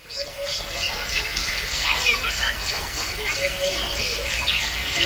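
Several wild birds chirping and singing at once, many short high notes overlapping, with lower short call notes repeating every so often, over a faint steady low rumble.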